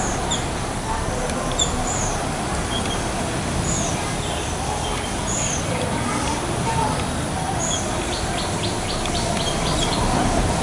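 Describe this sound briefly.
Birds chirping.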